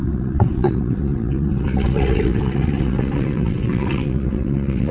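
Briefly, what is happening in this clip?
Water poured from a cup into a glass flower vase, a steady pour filling it.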